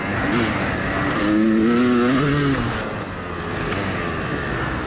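Dirt bike engine under hard throttle on a motocross-style track, the pitch climbing and then dropping off about three seconds in as the throttle is rolled off, with steady wind rush on the helmet camera's microphone.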